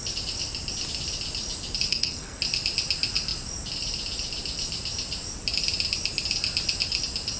La Chorrera, Amazonas, Colombia - AMBIENTE SELVA
AMBIENTE SELVA CERCA A LA CHORRERA, GRABADORA TASCAM DA-P1 Y MICROFONO PV-88 SHURE. GRABACION REALIZA POR JOSÉ LUIS MANTILLA GÓMEZ.